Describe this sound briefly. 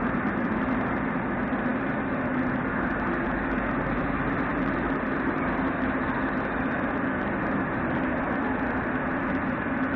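Moscow metro 81-717.5 'Nomernoy' train at a station platform: a loud, steady hum and rumble from the train.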